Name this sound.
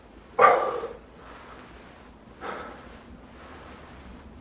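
breathing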